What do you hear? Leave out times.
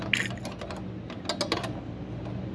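A steady low machine hum, with scattered light clicks and taps from handling a JCB cab door lock while oiling it.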